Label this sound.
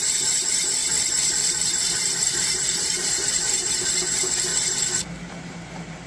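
grinding disc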